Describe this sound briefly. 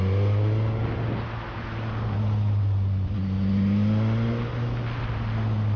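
Motorcycle engine under way uphill, its revs climbing and dropping back again and again through the bends.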